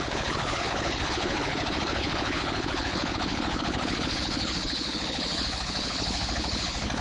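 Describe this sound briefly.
Stationary diesel engine running steadily, belt-driving a large circular saw blade that rips sengon (albasia) planks.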